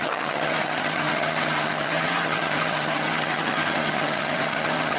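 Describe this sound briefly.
Fendt 722 Vario tractor's engine running steadily while its trailer is tipped to unload maize, with a whine over the engine.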